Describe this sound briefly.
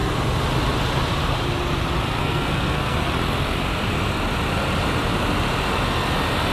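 Motorcycle riding noise through a helmet-mounted camera.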